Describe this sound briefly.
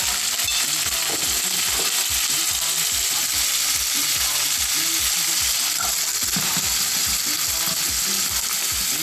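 Onion, garlic, scotch bonnet and freshly added green pepper sizzling in hot oil in a frying pan, with a few light clicks of a spoon stirring against the pan.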